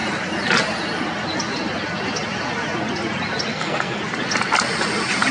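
Gulls giving two short, sharp high calls, about half a second in and again near the end, over a steady background hiss; just before the end a fast, rapidly repeating high chatter starts.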